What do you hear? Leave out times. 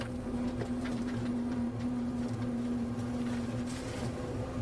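Gradall G3WD telescoping-boom excavator's engine and hydraulics running steadily under load as it digs and swings a bucket of dirt, with a constant humming tone.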